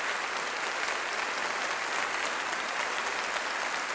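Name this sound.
applause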